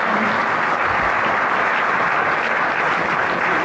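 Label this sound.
applause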